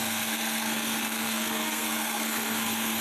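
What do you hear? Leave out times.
Surface grinder running: a steady motor hum and the grinding wheel skimming the faces of worn hydraulic gear pump housings under a flood of coolant.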